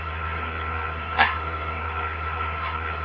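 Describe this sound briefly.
Steady electrical mains hum picked up by a webcam's recording.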